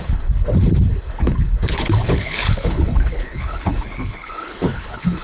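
Water slapping and lapping against the hull of a drifting fishing boat, in irregular low knocks, with a couple of sharp clicks near the start and about two seconds in.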